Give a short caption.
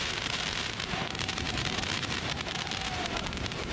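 Fireworks going off all around.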